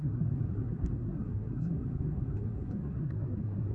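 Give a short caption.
Steady low rumble of an airliner's engines and rushing air, heard inside the passenger cabin, with a couple of faint clicks.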